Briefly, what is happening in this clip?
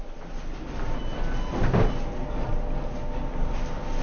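Fast-food restaurant background.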